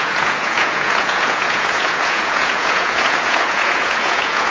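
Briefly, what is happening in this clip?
A large audience applauding: many hands clapping together in a dense, steady ovation that neither builds nor fades.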